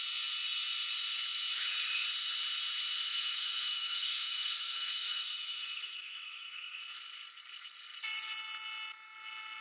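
Metal lathe drilling a hole with a 10.5 mm drill, sped up tenfold so it comes out as a high, hissy whine with steady tones. The sound thins about five seconds in as the drill backs out, and drops again about seven and a half seconds in as the spindle stops.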